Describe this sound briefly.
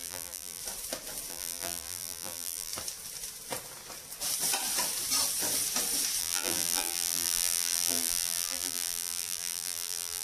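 Boiled, crumbled goat blood being scraped off a plate with a steel spatula into a kadai of onions frying in hot oil: sizzling, with the spatula scraping and clicking against plate and pan.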